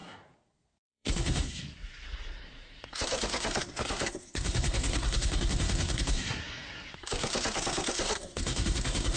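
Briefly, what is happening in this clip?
Gunfire.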